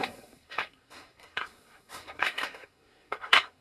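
Small brass and copper scrap parts clinking against each other and the wooden bench as they are picked through by hand. It is a scattered series of light metallic clinks, the sharpest about three and a half seconds in.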